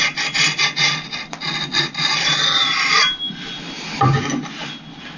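Ochsenkopf combination sharpening puck rubbed back and forth across an axe's steel edge in quick, light strokes: honing the micro bevel. The strokes stop about two and a half seconds in, and a single knock follows about a second later.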